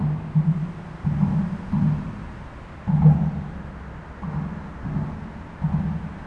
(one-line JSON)
{"title": "wermelskirchen, kreisstraße 3: unter autobahnbrücke - the city, the country & me: under a1 motorway bridge", "date": "2011-05-08 11:36:00", "description": "the city, the country & me: may 8, 2011", "latitude": "51.16", "longitude": "7.22", "altitude": "241", "timezone": "Europe/Berlin"}